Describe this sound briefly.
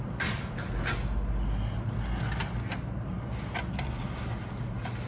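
Injection-moulded plastic model-kit parts being handled: scattered light clicks and taps of plastic.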